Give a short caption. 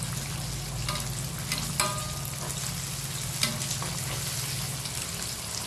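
Ikan sultan fish steaks shallow-frying in oil in a wok.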